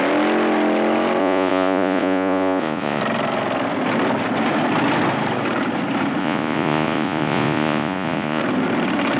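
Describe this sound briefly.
Several motorcycle engines started and running together as a group, loud and steady.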